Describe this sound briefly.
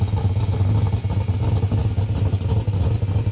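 A vehicle engine running steadily, a loud low drone that neither rises nor falls.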